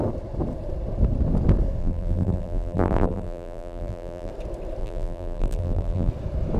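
Wind buffeting the microphone of a camera riding on a moving bicycle, in gusts, over a steady low rumble from riding on the asphalt path. The strongest gusts come about two and a half seconds in and near the end.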